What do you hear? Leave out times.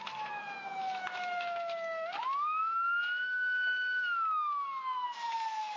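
Building fire crackling.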